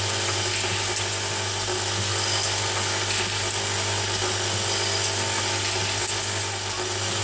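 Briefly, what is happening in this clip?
Automatic nail polish filling and capping machine running: a steady motor hum under a dense mechanical whir, with faint light clicks from the moving parts.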